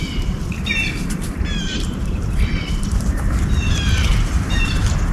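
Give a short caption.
Blue jays calling: many short calls throughout.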